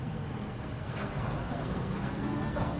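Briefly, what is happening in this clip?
Roll-off truck's diesel engine running steadily while its hydraulic hoist lowers a steel dumpster container off the bed.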